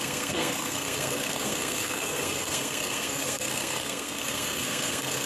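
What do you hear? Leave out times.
Small homemade magnetic motor, its rotor spinning inside a salvaged microwave oven transformer coil, running with a steady hum and a fast mechanical rattle.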